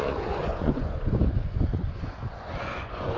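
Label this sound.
wind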